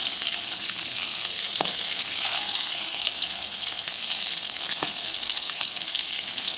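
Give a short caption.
Hot oil sizzling steadily as stuffed small brinjals fry in a kadai on high flame, with a few sharp clicks.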